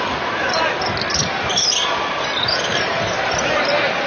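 A basketball being dribbled on a hardwood arena court during live play, over a steady crowd murmur.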